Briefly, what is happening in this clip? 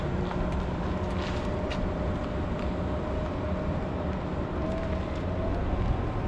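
Steady low rumble of outdoor background noise.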